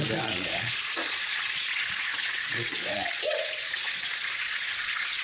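Breaded pheasant pieces sizzling steadily as they shallow-fry in hot oil in a stainless steel pan, with metal tongs turning them and ticking against the pan.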